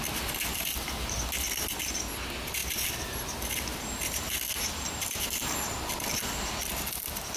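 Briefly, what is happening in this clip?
Light metallic clicks and clinks, irregular and in short runs, from the clutch hub, plates and washers of a 1993 Honda CR125 two-stroke engine as the clutch centre nut is spun on by hand over the lock washer.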